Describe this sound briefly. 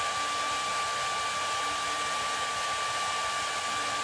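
Hair dryer running steadily, a constant rush of air with a steady whine, blowing hot air on plastic action-figure parts to soften them for fitting.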